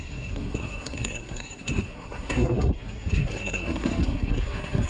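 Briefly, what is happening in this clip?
Mountain bike rolling fast down a rough dirt singletrack: tyres and frame rattling and knocking over roots and stones, with rumbling air and trail noise.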